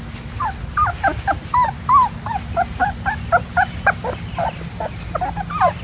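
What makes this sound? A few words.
puppy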